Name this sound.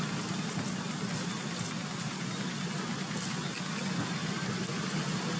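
engine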